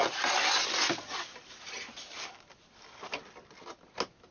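A pleated motorhome window blind being slid open by hand: a loud rustling slide for about a second, fainter rustling after it, then a few clicks, the sharpest near the end.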